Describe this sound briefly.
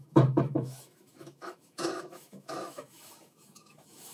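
Workshop assembly sounds.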